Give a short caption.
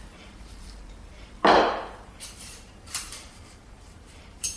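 A plane blade and its cap iron being taken apart with a screwdriver.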